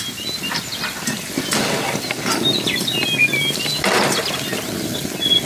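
Small birds chirping again and again, with a spatula scraping and clinking in a frying pan; the loudest sound is a short scrape about three and a half seconds in.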